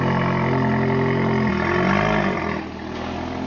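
Cupra Formentor engine running through a Supersprint full straight-pipe exhaust, holding steady revs with a loud, even note. About one and a half seconds in, the note breaks and the pitch swings as the revs change, then it settles into a quieter steady run.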